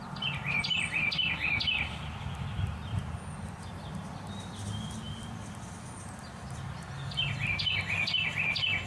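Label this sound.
songbird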